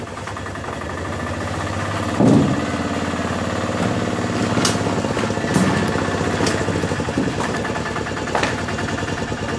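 A tuk-tuk's small engine running at idle with a steady, rapid putter. There is a sharp thump about two seconds in and a few lighter knocks later.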